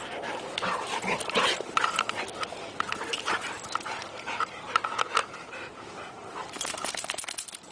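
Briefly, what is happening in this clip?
Two dogs play-fighting, a Rottweiler mix and a long-haired dog wrestling: an irregular run of scuffles and short noises throughout, with dog whines and panting mixed in.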